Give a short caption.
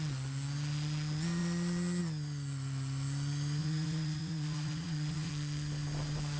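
Multirotor drone with LD Power MT4010 475 KV motors and 13-inch carbon propellers hovering.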